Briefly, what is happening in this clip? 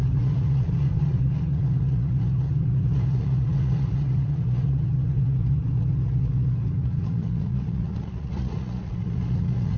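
Honda Accord's engine and exhaust droning steadily while cruising at low speed.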